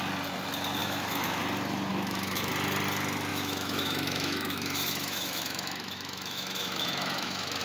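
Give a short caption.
Honda walk-behind lawn mower's single-cylinder four-stroke engine running steadily at mowing speed while it is pushed through grass, the blade cutting. The pitch holds constant, with small dips in level now and then.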